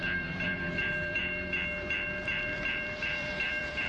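Level-crossing warning bell ringing rapidly, about three dings a second, over the low rumble of a diesel locomotive. The sound cuts off suddenly near the end.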